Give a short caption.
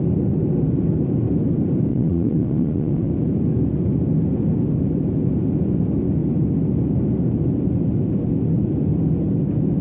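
Cabin noise of a Sun Country Airlines Boeing 737 in flight, heard from a window seat over the wing: a steady low rumble of the jet engines and airflow.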